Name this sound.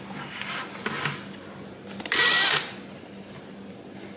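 cordless drill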